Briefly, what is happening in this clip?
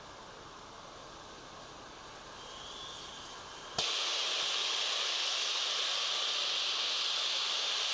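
Steam locomotive.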